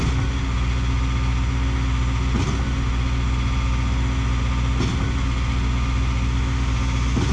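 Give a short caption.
Schwing trailer concrete pump running steadily.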